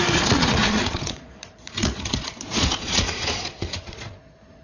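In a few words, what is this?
paper bag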